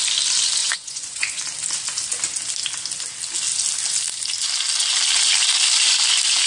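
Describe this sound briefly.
Oil sizzling around whole tomatoes frying in a pan.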